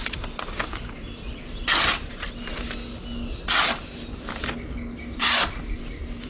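Three short papery rips as the APOC Trench Bowie's black-coated spring-steel blade slices through a sheet of printer paper, about two seconds apart. The blade catches and tears the paper rather than gliding through it, a sign of an edge that is not very sharp. Birds chirp in the background.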